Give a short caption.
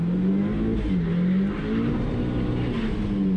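Turbocharged 1.8-litre 20-valve four-cylinder of a Mk2 VW Golf GTI held at about 6,000 rpm during a burnout.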